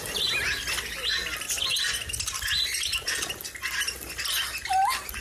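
A flock of small parrots, budgerigars among them, chirping and twittering in quick short calls. About five seconds in there is one louder, short rising whistle.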